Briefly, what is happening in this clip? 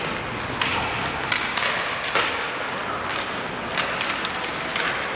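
Hockey game play in a rink.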